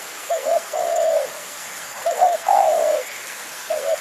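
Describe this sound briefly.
Spotted dove cooing: low coos in short phrases of two or three notes, repeated phrase after phrase with brief gaps.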